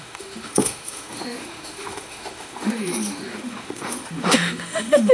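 A Brittany spaniel whining in short pitched bursts as it snaps at a laser dot on a carpet, with a sharp knock about half a second in and another near the end as it pounces. The whines are loudest near the end.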